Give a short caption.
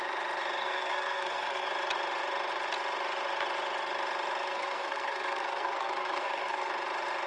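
A steady droning hum with several held tones, and a couple of faint clicks over it.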